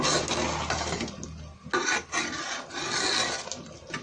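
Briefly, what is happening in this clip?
A metal spoon stirring thick black masoor dal in a metal pot, scraping against the pot in repeated strokes, with a couple of sharp clinks where the spoon knocks the pot.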